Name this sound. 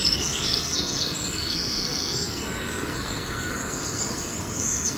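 songbird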